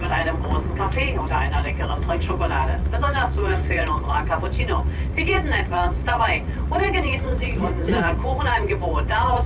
Typical German Train: Annoying Catering Announcement
The German public trains seem to make more money with catering services than with their core business - allthough they deliver equially limited quality in both areas. As a result the audience has to listen to epic recitals of the current menu. These "catering announcements" are repeated after each stop and contain unintended comical effects when the staff reads texts monotonously that are meant to be delivered with enthusiasm and accentuation.